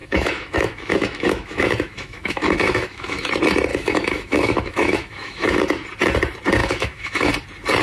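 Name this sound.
ice chewing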